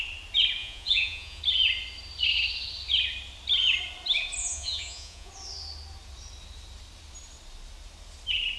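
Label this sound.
bird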